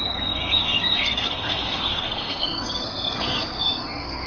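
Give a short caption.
Small caged songbirds singing continuously: overlapping high whistled phrases and fast trills mixed with many short chirps and twitters.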